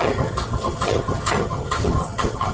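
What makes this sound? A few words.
hand tool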